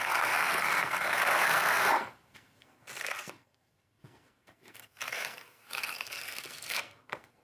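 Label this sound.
trowel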